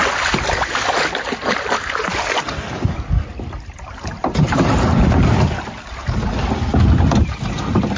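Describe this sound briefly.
Wading through shallow river water beside a plastic sit-in kayak: irregular splashing and sloshing of feet and water against the hull, with occasional low bumps.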